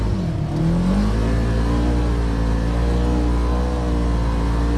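Polaris RZR side-by-side's engine running steadily under way, heard from the driver's seat; about half a second in its note dips briefly and climbs back up, then holds steady.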